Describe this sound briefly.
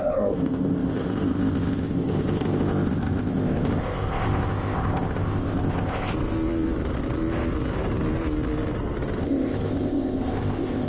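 Dirt bike engine running on a trail ride, with heavy wind rumble on the microphone.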